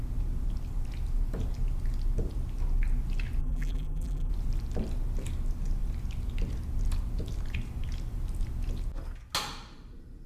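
Kitchen food-preparation sounds: small scattered drips and clicks of liquid over a low steady hum. About nine seconds in there is one sudden loud burst, then a quieter stretch before the sounds resume near the end.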